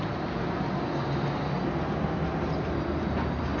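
Steady rumble of nearby vehicle traffic with no distinct events, a person's voice starting just before the end.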